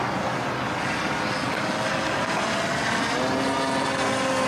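Motor and propeller of a radio-controlled aerobatic model airplane flying overhead, a steady buzzing hum whose tone shifts about three seconds in.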